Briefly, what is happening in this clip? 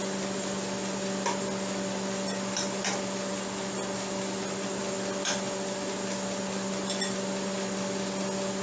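Scattered light clinks of kitchen utensils against a glass bowl and dishes while chicken wings are basted with sauce, about eight in all.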